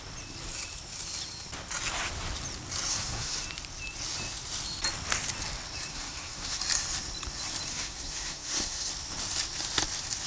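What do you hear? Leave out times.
Pine saplings rustling and their twigs crackling as they are pushed and fed through a stick frame by hand, in irregular light crackles and scrapes, with a few faint short high chirps behind.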